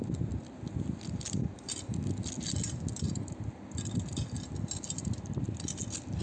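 A stainless steel watch bracelet clinking and jingling as the watch is handled and turned in the hand, in quick irregular clusters of small metallic clicks.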